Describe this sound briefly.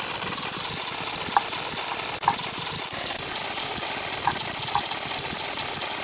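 Computer mouse clicks at irregular intervals over a steady, noisy hum.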